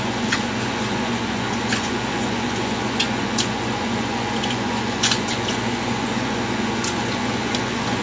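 Close-up eating sounds: chewing breaded fried chicken fillet and shredded cabbage, with scattered short crunching clicks over a steady low background hum.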